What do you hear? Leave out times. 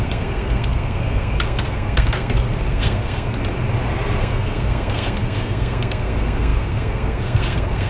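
Computer keyboard typing in irregular bursts of keystrokes, mixed with mouse clicks, over a steady low hum.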